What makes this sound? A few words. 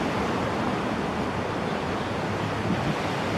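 wind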